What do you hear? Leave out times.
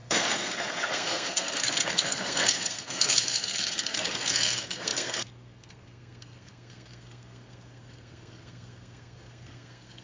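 A ceramic bowl thumps down.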